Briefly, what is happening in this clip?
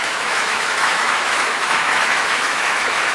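Audience applauding: near silence.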